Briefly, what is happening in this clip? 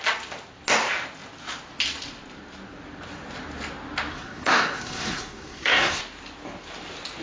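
Flintknapping: a stone blade being shaped by percussion.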